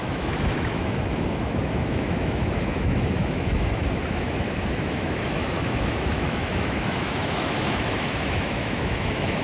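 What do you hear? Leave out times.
Ocean surf breaking and washing up a beach, with wind buffeting the microphone.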